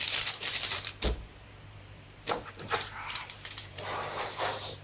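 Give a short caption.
A plastic dough scraper presses down through soft brioche dough onto parchment paper on a metal baking tray. It makes short scraping and paper-crinkling strokes.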